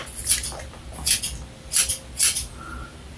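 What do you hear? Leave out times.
Grooming scissors snipping through a Yorkshire Terrier cross's long leg hair.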